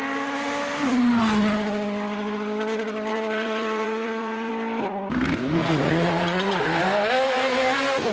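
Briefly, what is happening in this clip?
2017 World Rally Cars (Ford Fiesta, Citroën C3 and Toyota Yaris WRC), one after another, driven hard through tight bends. Their 1.6-litre turbocharged four-cylinder engines rev up and down with quick gear changes and lifts on corner entry, with some tyre squeal.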